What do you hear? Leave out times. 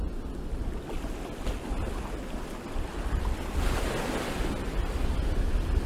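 Strong wind gusting across the microphone: a low, buffeting rumble under a rushing noise.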